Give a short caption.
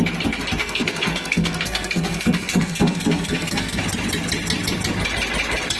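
Omnium type W single-cylinder stationary engine running steadily at idle on its very first start, with a fast, even firing beat.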